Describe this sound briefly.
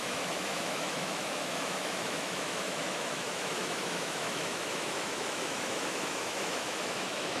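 Cherokee Falls pouring over rock into its pool: a loud, steady rush of falling water that does not change.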